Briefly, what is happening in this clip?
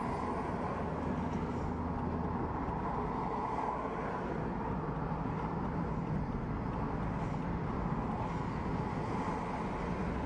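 Steady engine hum and tyre-on-road noise of a vehicle driving at motorway speed, heard from inside the vehicle, with heavy lorries and cars close alongside.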